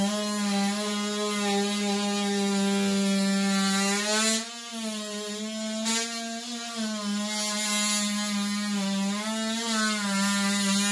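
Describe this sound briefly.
Small handheld power tool running continuously against door-frame trim, a steady buzzing hum whose pitch sags and wavers slightly as it bears on the wood.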